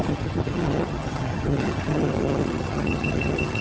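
Wind buffeting the microphone on an open ship deck at sea, coming in uneven gusts. Near the end a quick run of about six short, high beeps.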